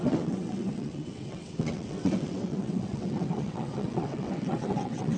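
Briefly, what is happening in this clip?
Tram running along a street, its wheels knocking and clicking over the rails.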